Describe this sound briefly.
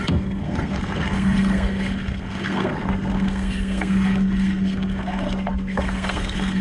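Kayak on open water during a fish fight.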